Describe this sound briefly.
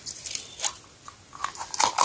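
Pink slime worked by hand in a small glass jar and on a glass platter: irregular sticky crackles and squishes, with sharp clicks here and there.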